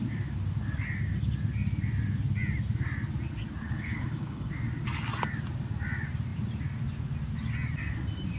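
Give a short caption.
Crows cawing over and over, many short calls, over a steady low rumble and a faint high-pitched whine that comes and goes.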